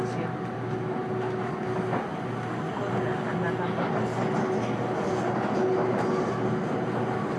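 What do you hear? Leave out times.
Inside a JR 373-series electric limited express train running along the line: steady running noise from wheels on rail, with a constant hum and a few light clicks.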